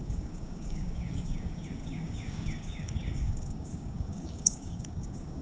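A songbird sings a run of about ten quick down-slurred whistled notes, about four a second, over low outdoor background noise. A single sharp click comes about four and a half seconds in.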